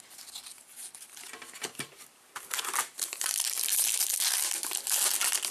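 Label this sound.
card pack wrapper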